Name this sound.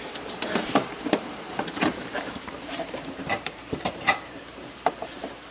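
bumper fitting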